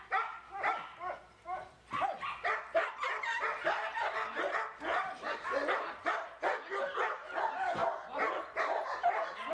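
Male cane corso barking rapidly and without letup, several barks a second, coming faster after a couple of seconds. This is aggressive barking at a decoy during attack (protection) training.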